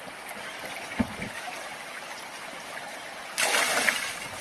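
River water flowing steadily, with a single low thump about a second in and a sudden burst of rushing noise, louder than the water, lasting about a second near the end.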